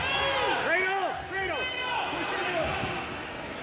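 Several voices shouting overlapping short calls in a large hall, with a few dull thumps.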